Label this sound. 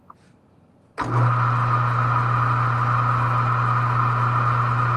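lathe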